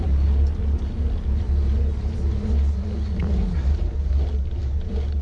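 Loud, steady low rumble of wind buffeting a bike-mounted action camera's microphone while riding a mountain bike along a paved lane, mixed with tyre and riding noise.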